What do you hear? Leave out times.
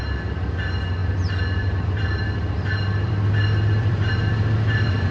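An MBTA HSP46 diesel locomotive pulls a commuter train into the station. Its engine drone grows louder as it nears and passes.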